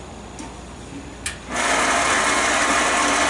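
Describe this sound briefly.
Wen 5-inch metal-cutting band saw: the motor and blade running die away and stop as the trigger is let go. A few light clicks follow.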